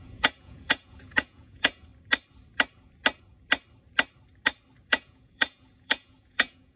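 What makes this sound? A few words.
hammer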